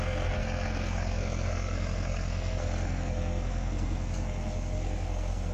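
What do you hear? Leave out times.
Mahindra Arjun Novo 655 tractor's diesel engine running steadily under load as it pulls a three-bottom Lemken reversible mouldboard plough through the soil.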